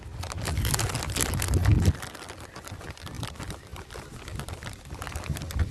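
Footsteps on an asphalt path with scuffs and clicks of the phone being handled. A low rumble on the microphone swells and cuts off sharply a little under two seconds in.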